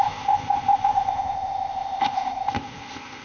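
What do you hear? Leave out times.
A car's parking-sensor warning: short beeps coming faster and faster.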